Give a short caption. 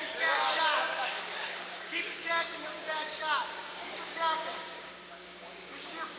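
Voices calling out in a large gym hall: a run of short shouts with brief pauses between them, well below the level of the commentary.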